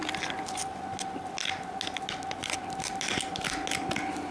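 Fingers working an opened mussel close to the microphone: irregular small clicks and crackles of shell and wet flesh as the meat is folded over a baited hook. A faint steady hum runs underneath.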